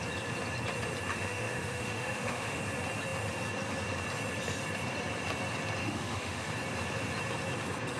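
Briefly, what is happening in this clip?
Vertical band saw mill sawing lengthwise through a log: a steady dense noise of the running blade and machine.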